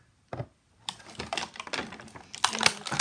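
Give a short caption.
Clear plastic toy packaging crinkling and clicking in quick, irregular clicks as it is handled.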